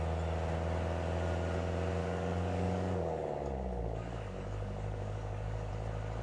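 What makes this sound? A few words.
jeep engine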